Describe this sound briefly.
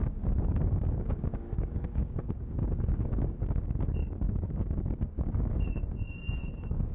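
Loud car engine and road noise.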